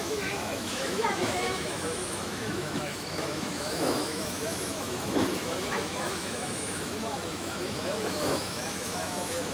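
Electric 1/10-scale RC touring cars racing on carpet: motor whines that rise and fall as the cars pass, over a steady hiss of tyres and drivetrains.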